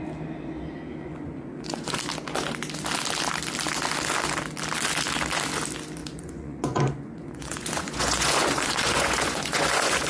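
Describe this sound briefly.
Thin plastic bread bag crinkling in long stretches as it is handled and slices of bread are taken out.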